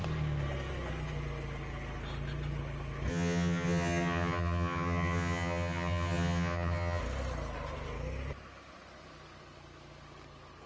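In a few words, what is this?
van engine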